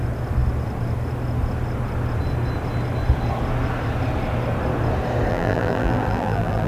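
Steady low rumble of street ambience, with a passing vehicle that swells and fades through the middle.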